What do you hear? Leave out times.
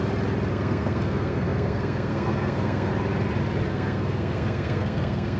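Tuk-tuk's small engine heard from the open passenger cab.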